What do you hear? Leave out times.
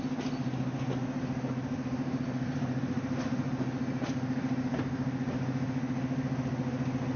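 Class 55 Deltic diesel locomotive D9009 running along the line.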